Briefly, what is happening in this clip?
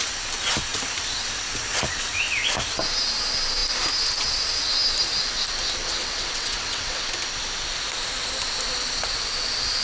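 Forest insects calling.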